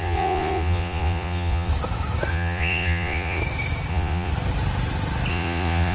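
Forest ambience: a steady high-pitched insect drone with a low rumble beneath, and a few short whistled animal calls, one falling in pitch about half a second in and another stepping up then holding around two and a half to three and a half seconds in.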